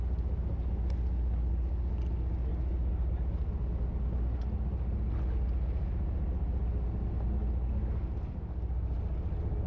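Steady, loud low rumble of wind buffeting the microphone on a small fishing boat at sea, with the boat's running noise and water washing against the hull.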